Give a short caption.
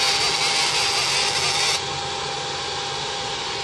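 Handheld laser marker running steadily with a faint constant whine, overlaid by a high hiss while it burns a QR code into the rubber tyre sidewall.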